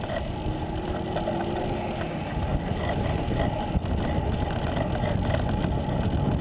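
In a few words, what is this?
wind noise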